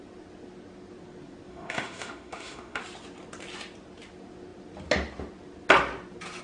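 Spice shakers and utensils handled on a kitchen countertop: a few short rattles and scrapes, then two sharper clacks of containers set down, about four and a half and five and a half seconds in.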